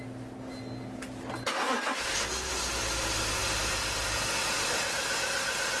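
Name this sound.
car engine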